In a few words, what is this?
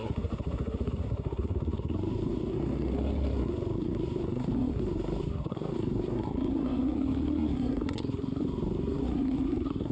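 dirt bike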